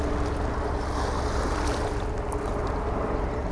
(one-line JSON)
{"title": "Quillebeuf-sur-Seine, France - High tide", "date": "2016-07-22 12:30:00", "description": "Recording of the high tide in the Seine river, the river is flowing backwards. A big boat is passing by the river.", "latitude": "49.47", "longitude": "0.53", "timezone": "Europe/Paris"}